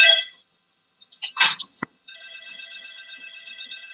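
Electric doorbell buzzer ringing with a steady, fluttering tone. The first ring cuts off about half a second in. After a couple of short knocks, a second, fainter ring starts a little past halfway and runs on.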